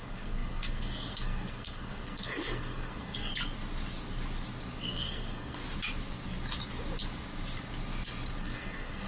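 Two people eating rice and fish curry with their hands: scattered short chewing and lip-smacking clicks and fingers mixing rice on plates, over a low steady hum.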